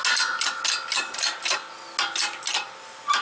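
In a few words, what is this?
hydraulic press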